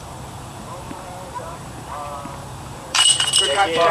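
A disc golf putt crashing into the metal chains of the basket about three seconds in: a sudden metallic jangle that keeps ringing. The par-saving putt is made. Voices follow right after.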